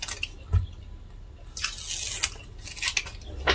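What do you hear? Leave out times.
Double-sided tape being unrolled, cut with scissors and its backing peeled, with paper handled and pressed down onto card: short, scattered rips, snips and taps.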